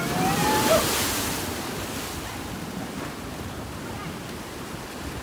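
A large ocean wave crashes over the rocks, surging to its loudest about half a second in and then easing into steady foaming surf. A person gives a short rising cry as it hits.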